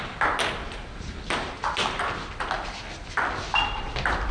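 Table tennis rally: the ball clicking sharply off the bats and the table in quick succession, about two hits a second. A brief high squeak sounds about three-quarters of the way through.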